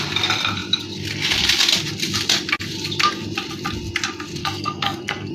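Crisp plain biscuits being snapped into pieces by hand and dropped onto a soft custard layer: a run of small, irregular cracks and taps.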